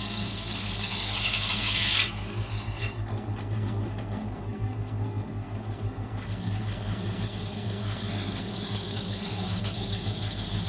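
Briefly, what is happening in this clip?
Benchtop drill press running steadily with a low motor hum, its bit drilling through the thin steel shell of an old fire extinguisher.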